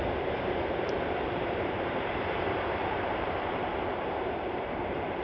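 Distant, steady rumble of a 2M62U two-section diesel locomotive and its train running away down the line, slowly fading.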